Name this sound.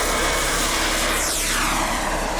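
jet engine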